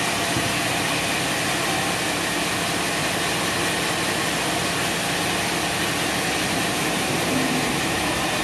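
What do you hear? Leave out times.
Vertical band sawmill running, its blade cutting lengthwise through a large squared timber as it is fed past.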